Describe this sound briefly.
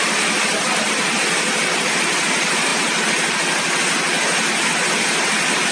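Deutz 620-series V12 engine of a stationary generator set, running loud and steady with a fast, even firing pulse.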